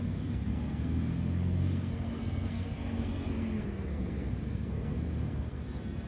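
Low engine rumble of a passing motor vehicle over steady outdoor background noise, swelling a little about one and a half seconds in and then easing off.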